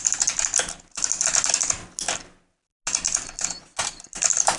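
Fast typing on a computer keyboard: several bursts of quick key clicks with short pauses between them.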